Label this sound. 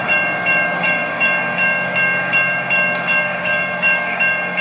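crossing bell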